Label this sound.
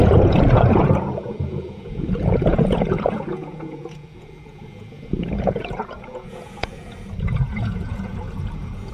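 air bubbles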